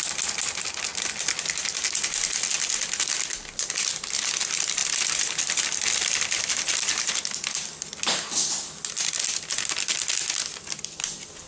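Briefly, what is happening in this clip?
Dry tempura batter powder pouring into a glass measuring cup.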